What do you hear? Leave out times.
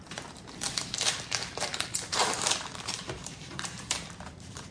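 Foil wrapper of a Yu-Gi-Oh! booster pack crinkling and tearing in the hands as it is opened, a quick, irregular run of crackles.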